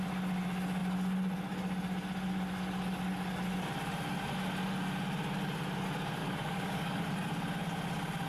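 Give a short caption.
Yamaha F5 single-cylinder four-stroke outboard running at a steady idle, burning off the last fuel in its carburettor and hoses before transport.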